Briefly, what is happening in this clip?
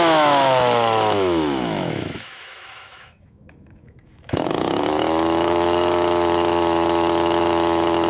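Ported Homdox two-stroke chainsaw with its muffler baffle removed, running at full throttle in a cut.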